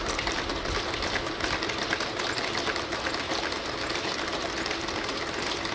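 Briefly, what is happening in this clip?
A team of Boston Dynamics SpotPower quadruped robots walking in harness while hauling a box truck: a rapid, continuous clatter of many robot feet and joints, over a steady electric motor whine.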